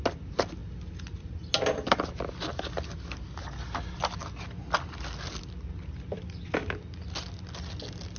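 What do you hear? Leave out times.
A small cardboard parts box being torn open and a plastic bag of rubber pieces, neoprene washers and snap rings handled: scattered crackles, crinkles and small clicks.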